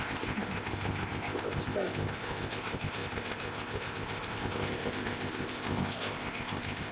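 Classic Kawasaki motorcycle engine idling steadily, with a rapid even pulsing.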